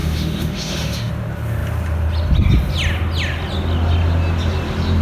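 Small birds chirping in short, quick calls, with a run of sharp falling chirps about halfway through. A low steady hum runs underneath, and a brief thump comes just before the falling chirps.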